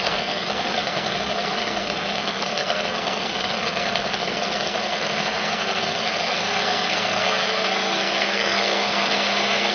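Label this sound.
radial engine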